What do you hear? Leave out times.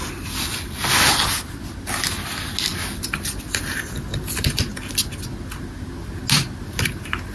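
Small plastic toy pieces being handled and fitted together on carpet: scattered light plastic clicks and rubbing.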